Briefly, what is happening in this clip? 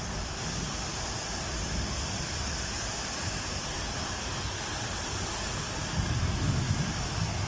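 Steady rush of floodwater running down a flooded street.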